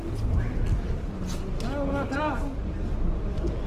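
Indistinct voices of people talking, faint and broken up, clearest about two seconds in, over a steady low background rumble.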